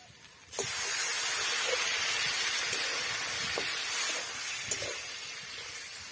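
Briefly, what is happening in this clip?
Water poured into a hot wok of fried potatoes, soybean chunks and spices.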